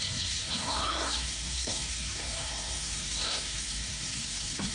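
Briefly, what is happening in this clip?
Potatoes frying in oil in a kadai.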